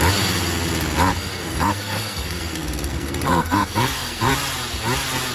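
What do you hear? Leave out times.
Poulan Wild Thing 2375 two-stroke chainsaw engine running steadily.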